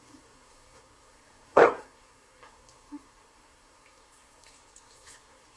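A dish set down on the table with a single clunk about one and a half seconds in, then light clinks and the faint dripping trickle of water poured from a glass into a plate.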